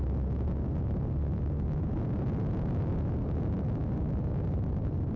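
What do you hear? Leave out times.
Honda Dominator NX650's single-cylinder four-stroke engine running steadily under way, with wind noise over the microphone.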